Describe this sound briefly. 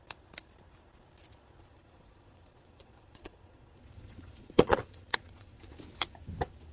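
Scattered metallic clicks and knocks from a wrench and a power steering rack being handled on a workbench.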